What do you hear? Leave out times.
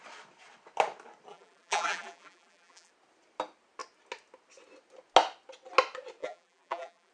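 Wooden spoon scraping and knocking inside an opened metal soup can, scooping out thick condensed cream of mushroom soup.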